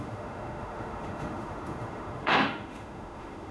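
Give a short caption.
Metal palette knife working paint on a paper-plate palette.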